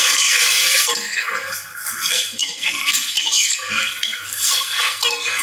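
Artichoke pieces and diced onions being stirred as they fry in oil in a stainless steel pot: a sizzling scrape, with the stirring utensil knocking against the pot about six times.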